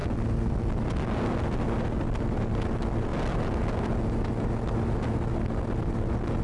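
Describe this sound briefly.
Motor scooter's engine running at a steady cruising pitch while riding, with heavy wind noise buffeting the microphone.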